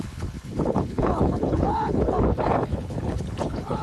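A live fish thrashing in a plastic bucket of water, sending up a rapid run of splashes that starts about a second in and lasts a couple of seconds.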